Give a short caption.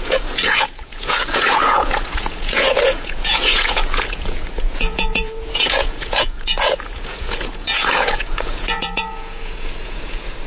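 A utensil stirring and scraping food in a cast iron Dutch oven.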